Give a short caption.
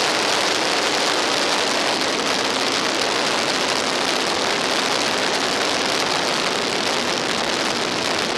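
Onboard-camera audio of a 2 m Stick RC airplane in flight: the OS AX155 engine running inside a loud, even rush of wind noise.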